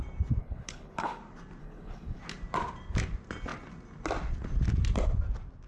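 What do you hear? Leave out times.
Pickleball rally.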